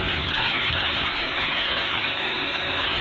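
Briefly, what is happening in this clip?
Water pouring over a small dam's concrete spillway and churning below it: a loud, steady rush.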